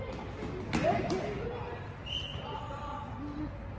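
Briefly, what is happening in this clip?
Futsal ball being kicked and bouncing on a hard gym floor in a string of sharp thuds.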